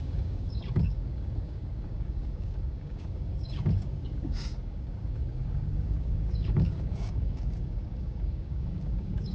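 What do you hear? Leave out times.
Car driving on a rainy road: a steady low rumble of engine and tyres, the engine note rising and falling several times, with scattered short knocks.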